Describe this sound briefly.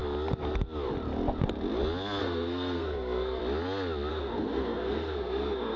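Honda CRM50 two-stroke single-cylinder dirt bike engine, bored to 63cc, being ridden slowly on a dirt trail.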